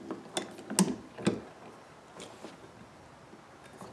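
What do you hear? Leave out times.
Hand riveter being cranked on a 3/16-inch tri-grip blind rivet, pulling the mandrel: a string of clicks and knocks from the tool's handles and jaws.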